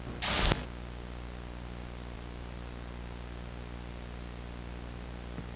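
Steady low hum under a hiss, broken just under half a second in by a short, loud burst of noise.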